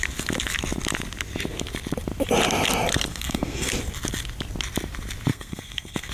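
Instant coffee packets crinkling and crackling as they are torn open and shaken out into a cup, with a denser rustle of tearing about two and a half seconds in.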